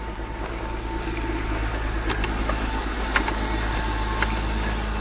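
A car passing on the street: its engine and tyre noise swell over a few seconds and then fade. Sharp clicks of footsteps on pavement sound through it.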